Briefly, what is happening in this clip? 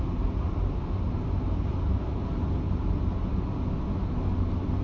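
Heavy demolition excavators running, a steady low diesel rumble muffled through office window glass.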